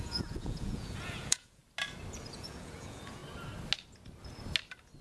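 Wind rumbling on the microphone, with a few sharp knocks. Twice the sound drops out briefly, each drop starting and ending on a sharp knock.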